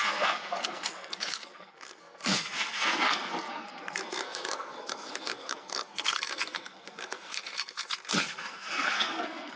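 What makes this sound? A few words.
gunshot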